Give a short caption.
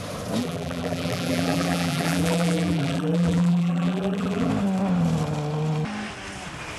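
Peugeot 205 Rallye's four-cylinder engine revving hard on a gravel stage, its pitch climbing and dropping through gear changes, over the hiss of tyres on loose gravel.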